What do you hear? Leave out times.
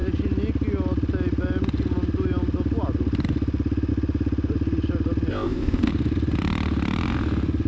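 Yamaha Raptor 700 quad's single-cylinder four-stroke engine idling steadily while the quad stands still.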